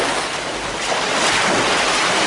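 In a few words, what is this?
ocean waves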